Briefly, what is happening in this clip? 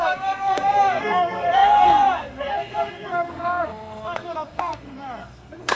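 Players shouting across the field.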